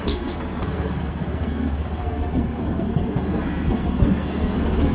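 Steady low running noise of a moving vehicle, with a brief sharp click about a third of a second in.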